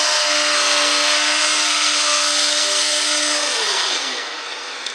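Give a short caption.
Naturally aspirated International Harvester pulling tractor running at full throttle as it pulls the sled, a loud steady high engine note.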